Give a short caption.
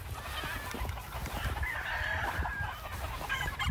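Several gamecocks crowing across the yard, one call overlapping the next.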